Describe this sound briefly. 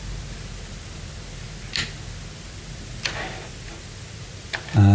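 Scattered computer keyboard clicks in short runs.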